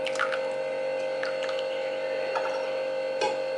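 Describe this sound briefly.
Steady electrical hum made of several fixed tones, with a few light clinks of a metal spoon against a ceramic soup bowl.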